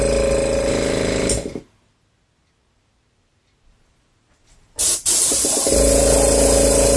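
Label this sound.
airbrush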